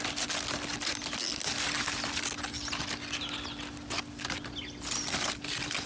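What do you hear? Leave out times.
Crisp leaves of a romaine lettuce plant crunching and snapping as they are broken off at the base by hand, with rustling between the snaps.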